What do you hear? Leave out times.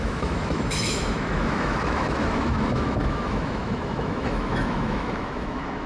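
A train rolling through a station, its wheels clicking over the rail joints over a steady rumble, with a couple of brief high hisses.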